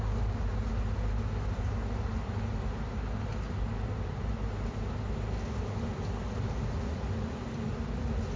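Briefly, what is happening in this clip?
Honey bees buzzing steadily around an open hive box as a honey frame is held up over it, over a low rumble.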